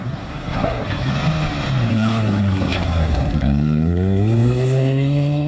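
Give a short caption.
Ford Focus rally car approaching on a gravel stage, its engine note rising and falling as the throttle is worked.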